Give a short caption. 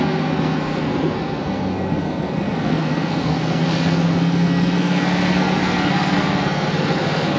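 Vehicle engine and road noise heard from inside while driving.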